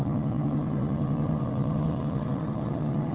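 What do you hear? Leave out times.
Boat engine running steadily and loudly.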